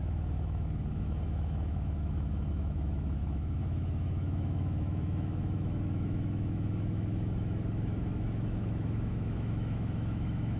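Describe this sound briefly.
Harley-Davidson Fat Boy Lo's V-twin engine running steadily under way while riding.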